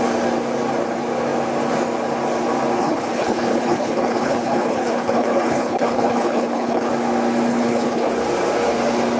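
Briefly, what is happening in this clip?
Hydraulic injection molding machine running: a loud, steady mechanical hum carrying several steady tones, as of its hydraulic pump motor.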